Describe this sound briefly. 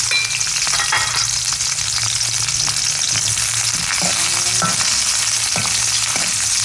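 Sliced onion and garlic sizzling in hot oil in a metal wok.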